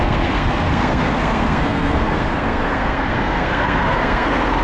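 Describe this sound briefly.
Road traffic on a busy city street: a steady rumble of cars passing, swelling and fading as individual vehicles go by.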